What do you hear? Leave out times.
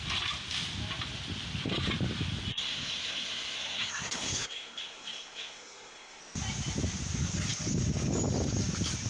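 Water sloshing and splashing in an open garden well.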